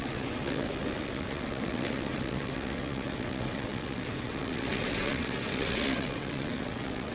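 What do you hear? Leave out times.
A car on the move: steady engine and road noise.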